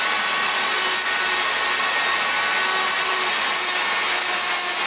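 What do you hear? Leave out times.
Flexible-shaft rotary tool running at high speed with a steady whine and rasp as its bit carves a wooden stick handle. The speed dips and recovers a couple of times.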